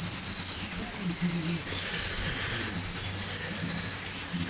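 Steady high-pitched chorus of insects such as crickets, with a short, lower chirp repeating about every second and a half.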